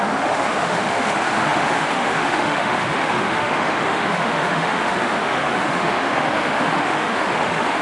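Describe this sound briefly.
Steady rush of river water spilling over a low stone weir.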